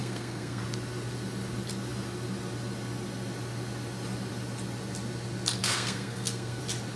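Steady low machine hum, with a few light clicks and a brief rustle about five and a half seconds in.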